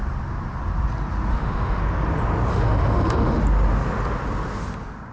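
A car passing by: road noise that swells to a peak about three to four seconds in and fades away by about five seconds.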